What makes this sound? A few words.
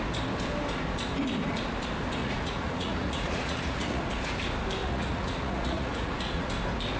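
ticking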